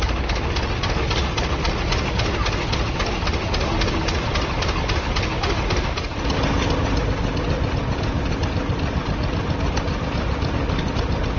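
Vintage stationary petrol/paraffin engines running, a fast even beat of about five firing strokes a second. The sound changes about six seconds in as a different engine is heard.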